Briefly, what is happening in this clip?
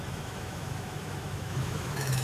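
Steady low background rumble, like distant traffic or room noise, with three light clinks, like glass or dishes, spread through it.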